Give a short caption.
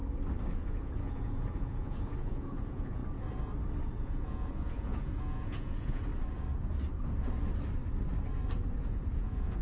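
City bus engine running and road noise while driving, heard from inside the bus.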